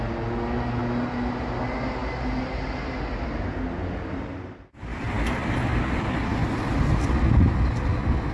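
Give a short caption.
City street traffic noise with a steady low rumble, and a light-rail tram approaching on street tracks.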